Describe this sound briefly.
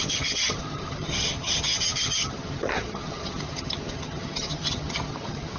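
Plastic model-kit part being smoothed by hand with a thin abrasive tool.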